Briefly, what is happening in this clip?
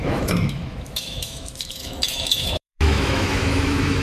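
A bunch of keys jangling and clicking in a door lock as a front door is unlocked and opened.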